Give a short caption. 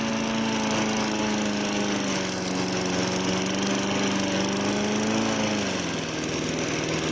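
Walk-behind push mower's small gasoline engine running under load as it cuts grass, its speed repeatedly sagging and picking back up.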